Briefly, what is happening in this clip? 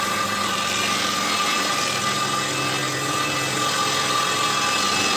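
Table saw ripping a wooden board lengthwise along the fence.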